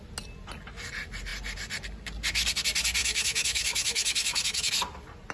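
Brake pad scraped rapidly back and forth on a concrete floor to scuff its friction surface: a quick run of gritty rubbing strokes, light at first, then loud and fast from about two and a half seconds in until they stop about five seconds in.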